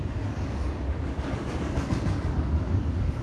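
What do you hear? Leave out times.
BNSF double-stack intermodal freight train's cars rolling past steadily, steel wheels clicking over the rail joints through a continuous loud rolling noise.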